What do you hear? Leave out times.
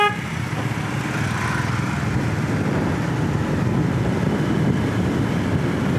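Motorcycle running along a lane with a steady engine and wind noise.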